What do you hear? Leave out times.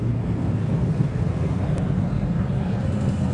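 Engines of classic cars driving slowly past, a steady low rumble, with the voices of a crowd over it.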